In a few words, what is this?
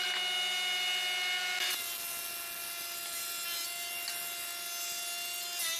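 thickness planer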